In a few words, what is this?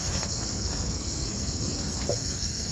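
chickens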